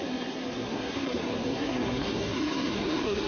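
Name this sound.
off-road vehicle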